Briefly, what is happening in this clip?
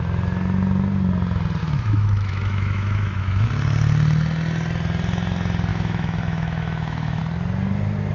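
Ford F-350's 7.3-litre Power Stroke turbo-diesel V8 revving up and dropping back several times as the pickup is drifted around on snow.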